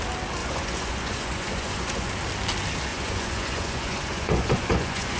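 Steady sizzling of food frying over high heat, with a low rumble underneath and a few short knocks about four and a half seconds in.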